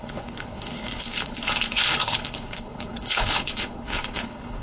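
Foil trading-card pack wrapper crinkling as it is handled and torn open, in a run of crackling rustles with the loudest rip about three and a half seconds in.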